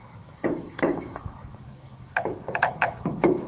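Scattered light knocks and clicks of a plastic bottle being handled at a pickup's fuel filler neck while the last of a fuel treatment is poured into the tank.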